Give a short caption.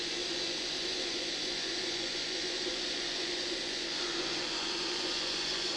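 Small electric motors driving plastic gear trains, whirring steadily.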